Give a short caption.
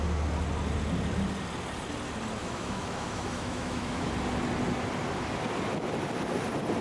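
Traffic noise from a slow queue of cars leaving a parking lot.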